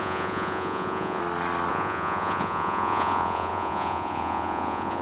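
A motor running with a steady, even hum, with a few faint rustles and clicks over it; the sound cuts off abruptly near the end.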